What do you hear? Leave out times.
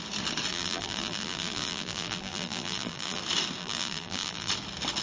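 Wire shopping cart rattling as it is pushed across a hard store floor, with footsteps alongside.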